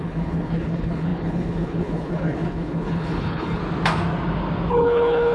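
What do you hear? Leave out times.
Steady running rumble of a diesel-hauled passenger train.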